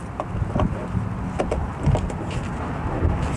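Scattered plastic clicks and knocks as bulb sockets are twisted and snapped into the back of a new Toyota Camry headlight assembly, with a duller thump about three seconds in, over a steady low hum.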